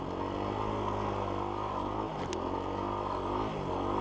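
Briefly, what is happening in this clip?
Honda CT90's small single-cylinder four-stroke engine running under load on sand, its pitch rising and falling with the throttle.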